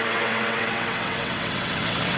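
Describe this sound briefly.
Rotax 912iS four-cylinder boxer aircraft engine ground-running at a steady idle with the propeller turning, uncowled.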